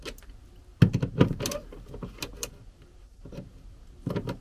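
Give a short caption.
Screwdriver driving small screws into a plastic fridge door-switch housing.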